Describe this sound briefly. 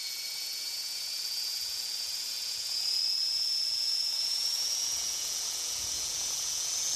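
Small brushless motor in a converted toy RC helicopter driving the main rotor through a gear.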